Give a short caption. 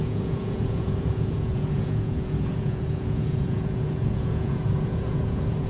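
Portable electric cement mixer running steadily, a constant motor hum over the low rumble of the turning drum while a batch of concrete is mixed.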